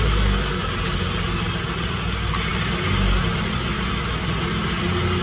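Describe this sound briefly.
2010 Dodge Grand Caravan's V6 engine idling steadily just after a start, turning the front drive axle with its torn CV joint boot.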